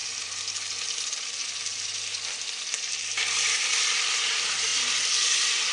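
Sliced onions and ginger-garlic paste sizzling in hot oil in an aluminium pressure cooker while a steel spoon stirs them. The sizzle gets louder about three and a half seconds in, over a steady low hum.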